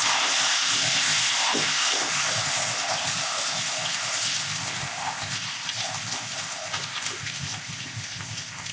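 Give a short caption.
Canned meat sizzling in hot oil in a nonstick frying pan, loud as it goes in and slowly dying down. A spatula breaks it up and scrapes the pan with scattered knocks.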